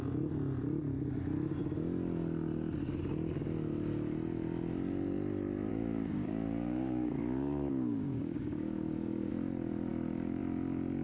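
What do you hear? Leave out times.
Small four-stroke trail motorcycle engine running steadily.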